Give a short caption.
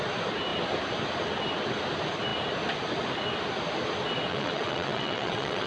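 River rapids rushing steadily over boulders.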